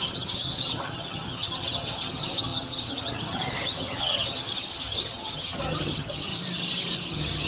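Many caged lovebirds and cockatiels chirping and chattering at once, a dense unbroken mass of short, high, overlapping calls, over a steady low hum.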